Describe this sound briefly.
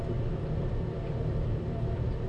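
Volvo L60H wheel loader's diesel engine running steadily under load as it plows through snow drifts. A deep drone carries a steady whine over it that drifts slightly in pitch.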